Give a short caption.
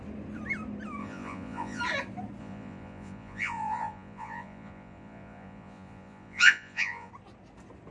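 Poodle puppies whimpering in many short, high squeaks.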